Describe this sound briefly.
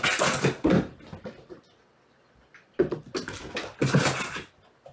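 Kittens running and tussling on a hardwood floor: four bursts of scrabbling paws, scuffles and thumps, with faint single taps before the first burst.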